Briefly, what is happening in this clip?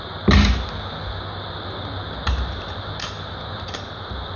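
Scattered light clicks and taps of a Redmi Note 5 being handled and taken apart by hand, its plastic and metal parts knocking together.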